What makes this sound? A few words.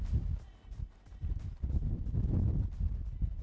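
wind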